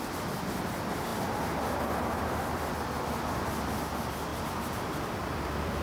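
Cloth rubbing back and forth over a wooden bed rail in repeated strokes, wiping off excess touch-up filler over a glued crack repair.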